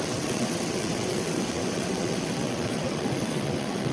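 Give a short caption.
Steady rushing drone of electric trains at a station platform, with no clear separate knocks or clicks.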